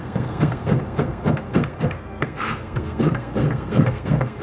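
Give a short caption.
Chef's knife chopping cauliflower into small pieces on a cutting board.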